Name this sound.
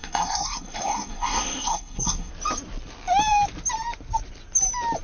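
dog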